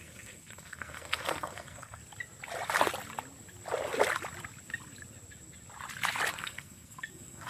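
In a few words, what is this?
footsteps in water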